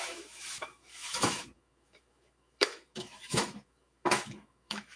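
Kitchenware being handled on a counter: about six separate knocks and clatters of dishes and cookware being moved and set down, with short quiet gaps between them.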